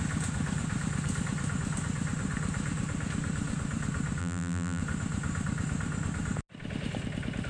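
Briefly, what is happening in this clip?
Single-cylinder diesel engine of a two-wheel walking tractor running steadily with a fast low pulse.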